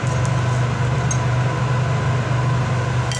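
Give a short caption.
Metal spatulas clinking and scraping on a steel teppanyaki griddle in short, scattered strokes, over a steady low hum that is the loudest sound throughout.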